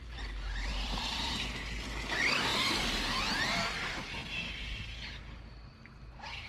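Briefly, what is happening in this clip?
Arrma Notorious RC stunt truck's brushless electric motor and drivetrain whining in spells as the throttle is applied and released, the pitch rising and falling with each burst of speed.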